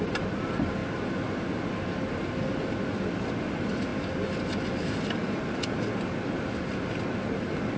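Steady mechanical hum and low rumble heard from inside a car, with one sharp click about half a second in.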